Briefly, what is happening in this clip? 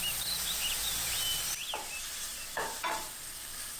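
Diced onion frying in hot oil in a pan: a steady sizzle with small crackles, and now and then the short scrape of a spatula stirring it.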